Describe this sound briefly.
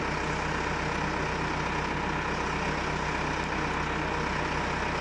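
Valmet tractor's diesel engine running steadily at an even pitch while its front-loader hydraulics tilt a home-built sack tipper sideways.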